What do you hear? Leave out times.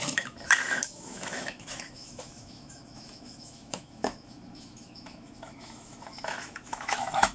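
Small hard-plastic toy pieces handled by hand: scattered clicks, taps and light knocks as miniature cake slices are set into a plastic display case and its clear lid is fitted.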